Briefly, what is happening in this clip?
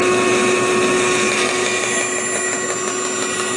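A bandsaw running steadily while wood is cut into strips and pieces for a jig.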